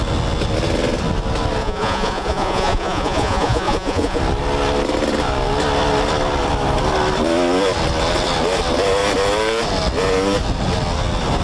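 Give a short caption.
Two-stroke dirt bike engine, heard from the rider's helmet. It revs up and down over and over, its pitch rising and falling as the throttle is worked along the trail.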